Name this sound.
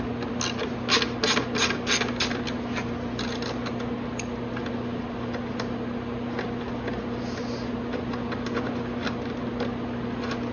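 ratchet wrench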